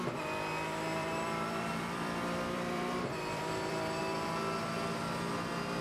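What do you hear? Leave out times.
The BMW S50B32 3.2-litre straight-six of a 1996 M3 E36 race car, pulling hard on track and heard from inside the cockpit.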